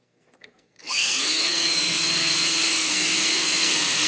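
DeWalt cordless drill spinning up about a second in and then running steadily, boring a 3/8-inch dowel hole into a wooden board through a doweling jig.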